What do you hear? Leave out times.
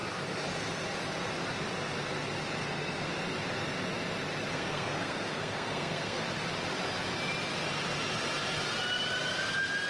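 CC-M1325AC3 multi-spindle CNC router routing a wooden door panel: steady, loud spindle and cutting noise.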